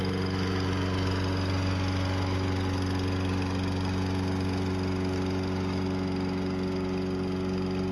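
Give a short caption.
Walk-behind self-propelled lawn mower's small engine running steadily under load as it pushes snow with a homemade plow box on its front, slowly getting fainter as it moves away.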